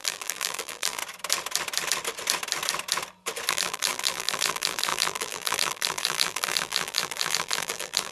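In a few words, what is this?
typing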